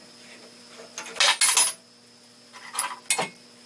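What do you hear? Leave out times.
Bench drill press work on a metal tool plate: a faint steady hum under scattered light metallic ticks and clicks.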